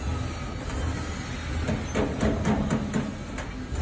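Steel roller chain of a bucket elevator clicking and rattling as it is handled on its sprocket, with a quick run of sharp metallic clicks about halfway through. Under it, a steady workshop hiss and low hum.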